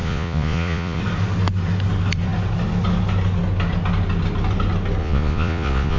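Small-block Chevy V8 in a vintage modified race car idling steadily, cold, shortly after being started up on fresh oil. Two short sharp clicks sound about one and a half seconds in.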